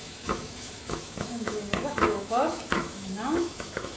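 Wooden spatula stirring in a stone-coated frying pan, knocking against the pan about twice a second with short squeaking scrapes, over a steady sizzle of chicken frying in oil.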